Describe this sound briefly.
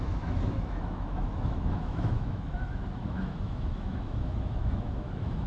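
Sintra tram running away along its rails, heard under a steady rumble of street traffic.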